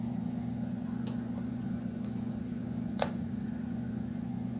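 Multimeter test probes clicking against a wall socket's contacts, a couple of faint taps and one sharper click about three seconds in, over a steady low hum.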